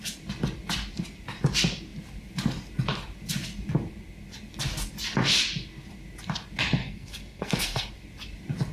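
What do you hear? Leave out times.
Footsteps of soft high-top training shoes on a wooden parquet floor during footwork drills.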